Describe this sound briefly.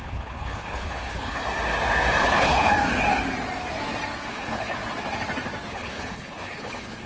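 Express passenger train hauled by a WAP7 electric locomotive passing at high speed: a continuous rush of wheels on rail with clickety-clack.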